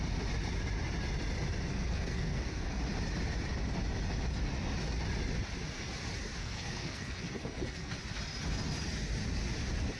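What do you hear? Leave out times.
Freight train wagons rolling past on the rails: a loud, steady rumble and rattle of wheels over the track.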